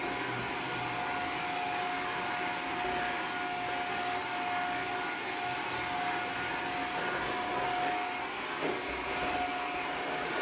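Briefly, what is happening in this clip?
Vacuum cleaner running steadily, its motor's steady whine dropping out briefly a few times.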